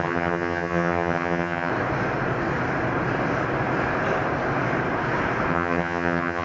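Steady mechanical whirring drone of the Skyrail's overhead track machinery as a suspended car is carried around the station's turnaround loop, with a constant low hum underneath.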